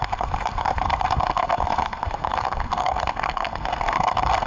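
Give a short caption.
Wind rush and road vibration on a camera riding on a road bike at speed: a steady, muffled rushing noise with a constant patter of small rattles and knocks from the road surface.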